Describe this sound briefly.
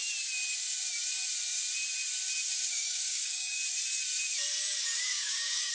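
Small angle grinder running with a steady high whine while grinding the steel of a blacksmith's leg vise.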